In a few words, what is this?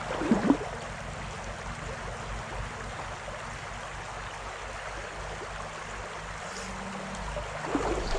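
river water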